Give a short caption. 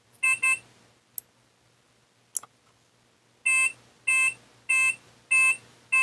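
A brushless ESC beeping through the plane's motor during throttle calibration.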